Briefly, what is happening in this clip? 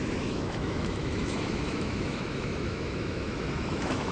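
Wind buffeting the microphone over the steady rush of river current.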